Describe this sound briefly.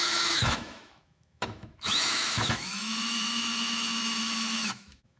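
Cordless drill-driver driving screws through metal hinges and latches into a wooden board.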